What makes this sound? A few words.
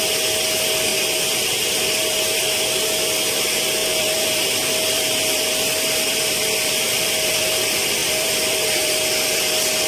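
machinery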